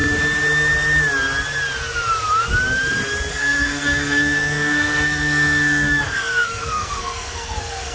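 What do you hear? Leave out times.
Electric random orbital sander sanding down a boat's underwater hull.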